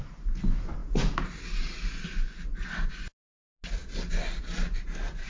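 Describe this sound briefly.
Charcoal stick scratching and rubbing across paper on a drawing board in irregular strokes, with a couple of sharper knocks against the board.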